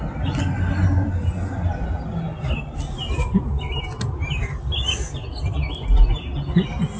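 Small birds chirping in short, scattered calls over a low background rumble.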